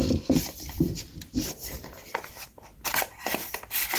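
Hard plastic parts of a massage ball's suction wall mount being pushed and twisted together by hand: irregular clicks and scrapes, busiest about three seconds in.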